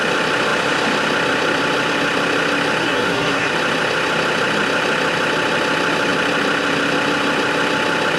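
Land Rover Discovery Td5's five-cylinder turbodiesel engine idling steadily.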